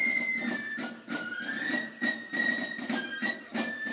Hawick, Scottish Borders, UK - Hawick Common Riding - Drum & Fife Recording
The Hawick Common Riding festival celebrates the capture of an English Flag in 1514 by the youth of Hawick at a place called Hornshole, as well as the ancient custom of riding the marches or boundaries of the common land. The day begins at 6am with the Drum & Fife band setting out past the Church, playing loudly to "rouse the town". This is the sound of the situation as they passed us beside the Church. There is a nice acoustic, because the sounds of the band passing reflect off the walls of the buildings opposite the church. Recorded with Naiant X-X mics with little windjammers on them, held about a foot apart.